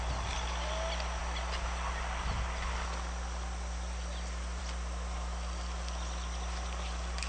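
A steady low hum outdoors, with a few faint high chirps and a couple of soft low bumps.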